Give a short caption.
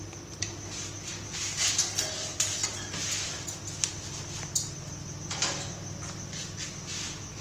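Ringneck parakeets eating peanuts at a wire cage: scattered small clicks, knocks and scrapes of beaks and feet.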